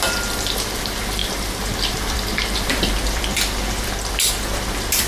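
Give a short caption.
Flour- and egg-coated chicken pieces deep-frying in hot soybean oil in a wok: a steady sizzle full of small crackles.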